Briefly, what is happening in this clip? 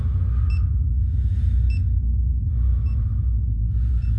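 A steady low rumbling drone under a person's heavy breathing.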